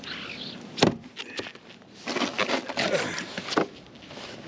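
Metal chain clanking as it is handled, with a sharp knock about a second in and a stretch of rattling and scraping around the middle.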